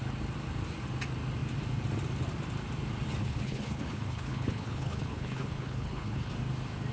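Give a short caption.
A small engine running steadily with a constant low hum, over general outdoor background noise.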